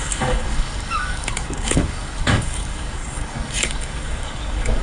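Sharp knocks of a filleting knife against the board and the fish, several of them a second or so apart, the loudest about two and a half seconds in. A gull calls faintly about a second in.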